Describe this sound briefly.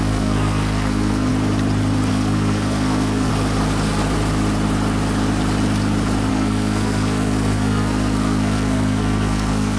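Outboard motor of a small aluminium coaching boat running steadily at low speed, with water and wind noise around the hull.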